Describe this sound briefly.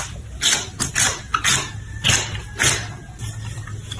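Gloved hand pressing and patting a ball of pastry dough flat on a floured wooden cutting board.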